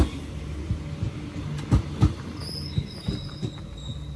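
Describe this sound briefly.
Renfe Civia class 463 electric commuter train passing close by.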